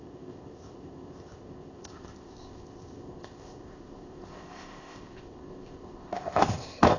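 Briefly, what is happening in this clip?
Hard plastic toy playset pieces clattering and knocking together as they are handled.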